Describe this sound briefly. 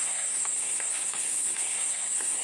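Steady, high-pitched chorus of swamp insects, a continuous even drone, with a few faint scattered ticks.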